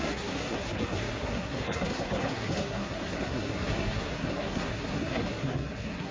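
Freight train of open box wagons rolling steadily past, a continuous low rumble of wagon wheels on the rails with faint clacks.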